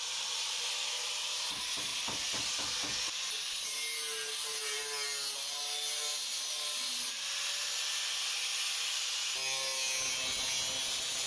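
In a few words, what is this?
angle grinder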